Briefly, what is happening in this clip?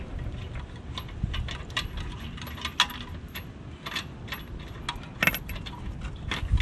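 Steel lug nuts, a wrench and a wheel spacer clinking and clattering against one another in scattered sharp clicks as the spacer is fitted to the hub.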